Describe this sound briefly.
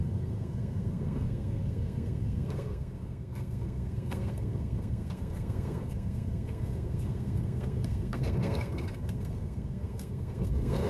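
Steady low rumble of a semi truck's idling diesel engine, heard inside the sleeper cab, with scattered light clicks and knocks of handling.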